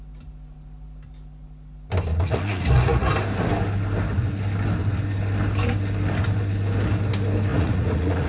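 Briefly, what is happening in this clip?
AEG 8000 Series Lavamat front-loading washing machine mid-cycle. After a few knocks.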